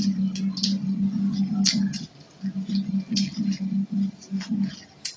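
A person chewing a mouthful of fried food close to the microphone: rhythmic low chewing with crisp crackles and wet mouth clicks, pausing briefly twice.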